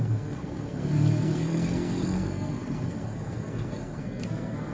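Road traffic: a passing vehicle's engine rumble that swells about a second in, then settles into a steady low drone.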